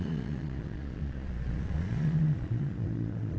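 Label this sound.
motor vehicle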